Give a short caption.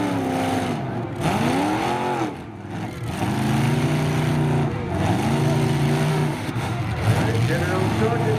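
Several demolition derby cars' engines revving hard over and over, their pitch rising and falling as the drivers spin their wheels in the mud and ram one another.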